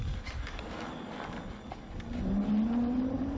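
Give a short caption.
Homemade all-wheel-drive mobility scooter on the move.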